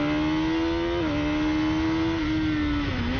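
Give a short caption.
Sports motorcycle engine heard from on board at track speed, rising in pitch under acceleration and falling away under braking, with sudden drops in pitch at gear changes, over steady wind rush.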